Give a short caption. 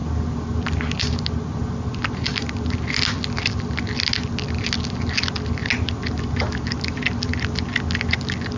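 A cat chewing and crunching on a freshly caught southern flying squirrel: irregular wet clicks and crunches, a few of them louder, over a low steady background hum.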